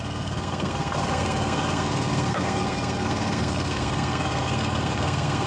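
A small engine running steadily at idle on a fishing boat, its even firing hum unbroken throughout, with a couple of light knocks about a second and a half and two and a half seconds in.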